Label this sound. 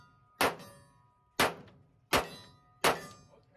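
pistol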